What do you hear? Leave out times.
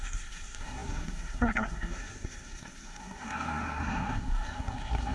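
Underwater sound through an action camera's waterproof housing.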